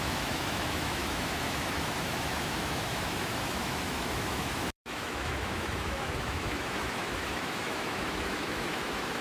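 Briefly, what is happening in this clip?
Mountain stream rushing over granite boulders in white-water rapids and small cascades, a steady loud rush of water.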